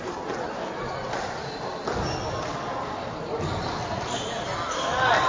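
Squash ball struck by rackets and knocking off the court walls and floor during a rally, sharp knocks every second or so, echoing in the hall.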